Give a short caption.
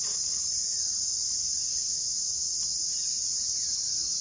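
A dense chorus of insects buzzing in one unbroken, high-pitched drone at a steady level.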